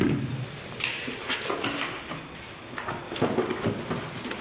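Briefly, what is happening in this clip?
20 Ah electric-scooter batteries in plastic cases being lifted out of a cardboard box and set down on a tiled floor: cardboard rustling with a few irregular hard knocks and thumps as each battery is put down.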